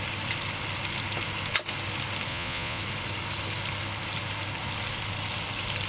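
Marinated chicken wings frying in a stainless steel honeycomb wok, a steady sizzling hiss with fine crackling. A single sharp click comes a little under two seconds in.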